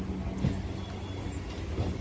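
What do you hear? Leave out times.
Electric suburban local train running along the line.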